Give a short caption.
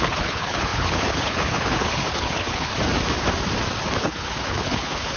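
Steady hiss and rumble of a car driving on a rain-wet road.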